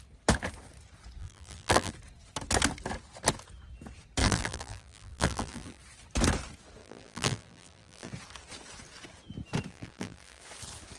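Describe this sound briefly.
Cassava being chopped with a blade on wood.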